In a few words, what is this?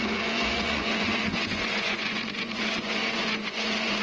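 blender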